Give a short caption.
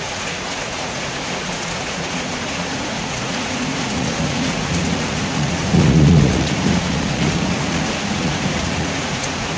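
Rain falling steadily.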